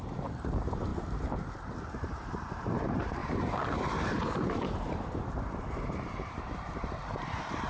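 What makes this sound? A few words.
wind noise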